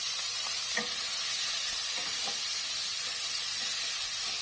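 Diced tomatoes sizzling steadily as they hit hot annatto oil and fried shallots in a nonstick wok and are stirred with a wooden spatula, with a few light knocks of the spatula against the pan.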